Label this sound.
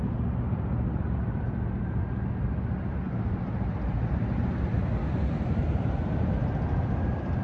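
traffic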